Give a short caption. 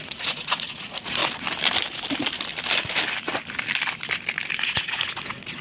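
Plastic biscuit wrapper of a Parle 20-20 Gold choco-chip cookie pack crinkling and rustling as it is handled and torn open, a dense crackle with many small sharp snaps.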